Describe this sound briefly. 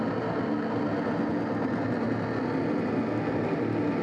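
Loud, dense wall of distorted electric guitar through an amplifier, droning steadily without a clear beat.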